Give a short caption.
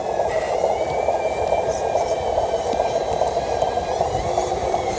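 RC dump truck's small electric drive motor and gearbox whining under load, the pitch rising and falling with the throttle, over a steady hiss, as the truck is stuck with its wheels spinning in wet mud.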